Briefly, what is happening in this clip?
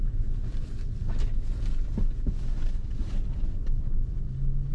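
Grocery bags being loaded onto a car's back seat through an open rear door.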